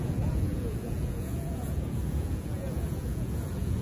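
Water spraying from a hose nozzle onto a car's bodywork: a steady spray under a constant low rumble, with voices murmuring in the background.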